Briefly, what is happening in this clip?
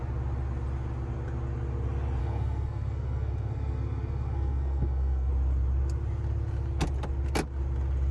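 Porsche Boxster power soft top running as it closes, over the steady idle of the car's flat-six engine.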